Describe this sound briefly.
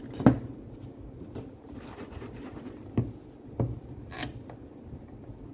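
A few sharp clinks and knocks of tools being handled and set down on a hard floor.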